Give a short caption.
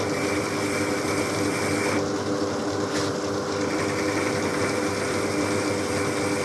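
Myford ML7 lathe running with a steady hum from its motor and drive.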